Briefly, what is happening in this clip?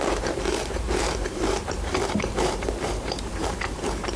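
Crunching and chewing of Pringles paprika potato chips, many short crisp crackles, thinning out later as she bites into and chews a soft chocolate-filled Barni sponge cake.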